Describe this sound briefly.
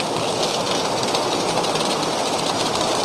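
Steady rush of water from a small waterfall spilling down a rock face and a shallow stream running over boulders.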